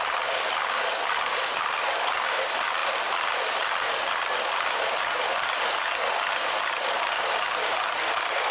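Wheels of loaded railroad tank cars clattering over a diamond crossing in a rapid, even rhythm of sharp clicks, about four or five a second. The footage is sped up, so the clatter comes fast and high-pitched, with little low rumble.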